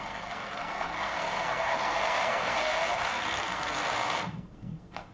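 OO gauge model N2 tank locomotive running on analogue DC: the steady whirr of its electric motor and gears with the wheels on the rails, growing louder as it comes closer and cutting off suddenly about four and a half seconds in as it stops. A few light clicks follow.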